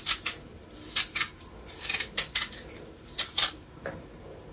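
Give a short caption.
Small kitchen knife peeling an apple by hand: faint, short scraping cuts through the skin, coming in irregular clusters of a few strokes with brief pauses between.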